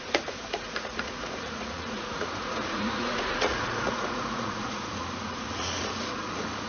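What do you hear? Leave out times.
Domestic sewing machine buzzing faintly and slowly as fabric is fed under a wide hem foot, with a few light clicks.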